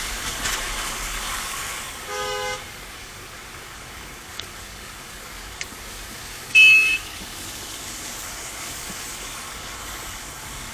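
Two short car-horn toots about four seconds apart, the second louder and higher-pitched, over the steady hiss of tyres on a wet road heard from inside a car.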